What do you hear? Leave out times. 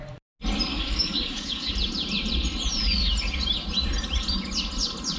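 Many songbirds chirping and whistling in a dawn-chorus tangle of quick rising and falling calls over a low background rumble.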